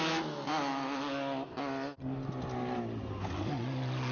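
Off-road race buggy engines revving as the cars pass on the dirt course, pitch rising and falling, over the hiss of tires in loose dirt. The sound breaks off abruptly twice about two seconds in, then one engine runs at a steadier pitch.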